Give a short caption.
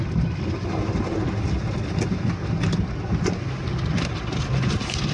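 Automatic tunnel car wash heard from inside the car: a steady rumble of the machinery and water spray on the body.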